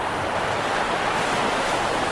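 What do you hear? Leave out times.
Sea water lapping and washing at the surface, a steady soft hiss with no distinct breaking waves.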